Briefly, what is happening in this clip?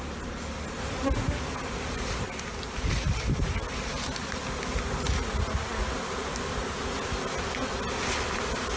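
A mass of honey bees buzzing in a steady drone from a colony being moved out of a barrel into a hive box, with a few low thumps from handling in between.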